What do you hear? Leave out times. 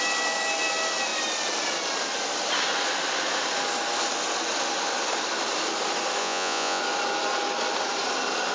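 Steady, loud rush and whine of aircraft turbine noise.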